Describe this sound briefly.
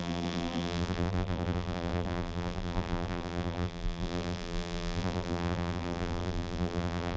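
3DR Solo quadcopter's electric motors and propellers, heard from the GoPro mounted on the drone.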